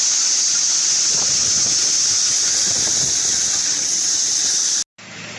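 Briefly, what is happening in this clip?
Multi-crop thresher running steadily while threshing corn, with a loud, steady high hiss.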